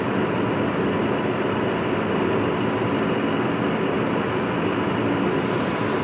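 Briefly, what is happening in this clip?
Volvo FM 370 refuse truck's six-cylinder diesel engine running steadily while parked.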